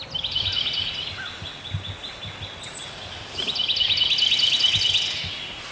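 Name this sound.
songbird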